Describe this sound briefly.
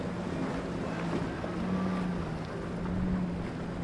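Motorboat engine running steadily with a low, slightly wavering hum, over wind on the microphone and the wash of water.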